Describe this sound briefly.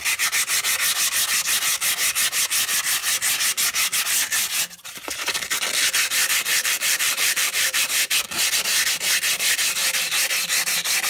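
Sandpaper (220 grit) rubbed by hand in quick back-and-forth strokes on a cast iron drain pipe, scouring off surface rust.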